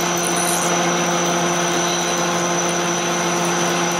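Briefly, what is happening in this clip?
Metal lathe turning a steel workpiece under cut: a steady machine hum with a thin high-pitched whine above it, as the tool peels off curling swarf.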